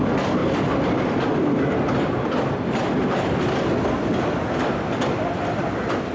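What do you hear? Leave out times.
Train of vintage New York City subway cars passing close by on an elevated track: a steady, loud rumble of the cars with the wheels clicking over the rail joints.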